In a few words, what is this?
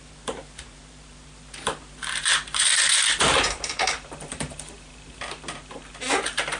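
speed cube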